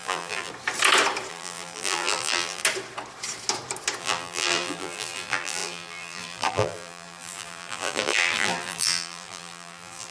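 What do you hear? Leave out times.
Hand tools and parts being handled during wiring work: scattered, irregular clicks, clunks and rattles.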